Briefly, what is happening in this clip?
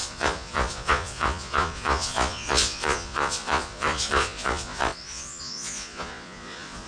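Sneaker footfalls on a concrete floor during high knees.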